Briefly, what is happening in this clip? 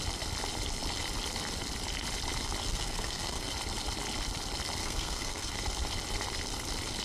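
Water at a rolling boil in a metal saucepan: steady bubbling with many small pops.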